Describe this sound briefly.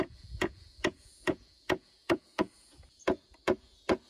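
Nails being driven into a wooden box of thin boards with the back of a heavy machete used as a hammer.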